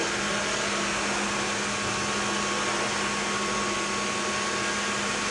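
Robot vacuum cleaner running as it drives across a wooden floor: a faint, steady whir with a low hum, and a thin high whine that comes in about one and a half seconds in and stops just before the end.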